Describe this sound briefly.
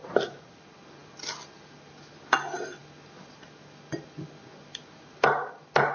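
Cleaver on a wooden chopping board.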